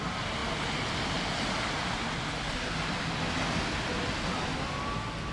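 Steady wash of gentle surf on a sandy beach, an even hiss with no distinct events.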